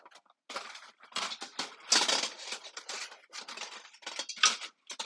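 Thin panels of a folding aluminium windscreen rattling and clinking in quick, irregular bursts as they are unfolded and fitted around a gas grill.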